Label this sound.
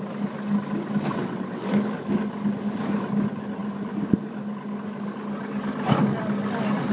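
boat motor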